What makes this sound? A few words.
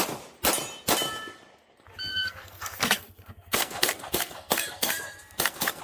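gunshots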